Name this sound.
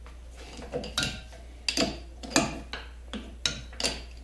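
wrench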